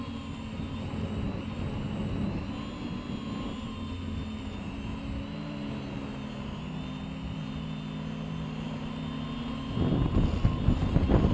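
A Diatone White Sheep quadcopter's four Avroto 770kv brushless motors spinning HQ 10-inch three-blade props, heard from the onboard camera. It is a steady hum with several pitches that drift up and down as the motors change speed. From about nine and a half seconds in, loud gusty rumbling buffets the microphone and becomes the loudest sound.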